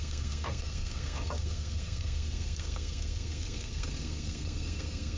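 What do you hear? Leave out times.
Bacon and hot dogs sizzling on a propane tabletop grill over a steady low hum, with a few sharp clicks and taps of food and utensils on the grill grate.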